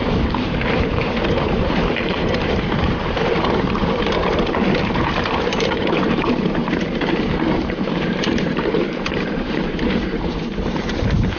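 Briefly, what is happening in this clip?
Mountain bike descending a rough trail, heard through a GoPro: tyres running over stones and roots, with frequent short knocks and rattles from the bike and wind on the microphone.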